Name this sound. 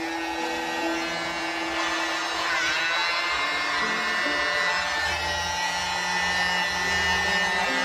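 small motor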